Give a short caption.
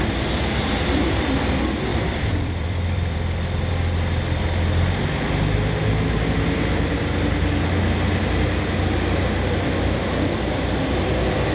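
HOT7000 Super Hakuto diesel railcar's engine running at idle.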